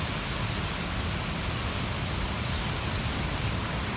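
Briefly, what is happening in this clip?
Steady rushing hiss, like heavy rain, from a vast flock of common starlings wheeling overhead in a murmuration: thousands of wings and calls blended into one even sound.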